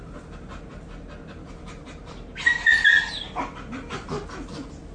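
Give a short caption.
Yellow Labrador retriever panting softly.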